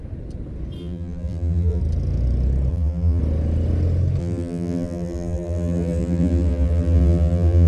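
Motorcycle engine running while riding along a road, getting louder about one and a half seconds in and then holding steady.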